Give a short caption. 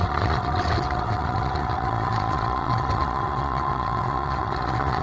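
ATV engine running as the quad is ridden along a sandy dirt trail, over a heavy low rumble.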